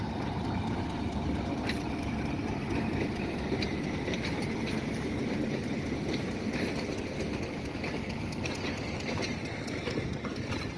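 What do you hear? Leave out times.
Old Hitachi diesel-electric locomotive hauling a passenger train slowly away from the station. Its engine drone grows steadily louder as it draws near and passes, with wheel clicks on the rails in the later part.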